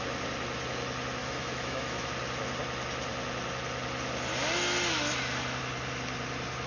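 Aerial ladder fire truck's engine idling steadily, with a brief louder rush of noise about four and a half seconds in.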